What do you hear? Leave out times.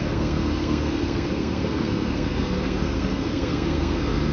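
Fishing boat's engine running steadily under way, a loud, even low drone, with the rush of water along the hull.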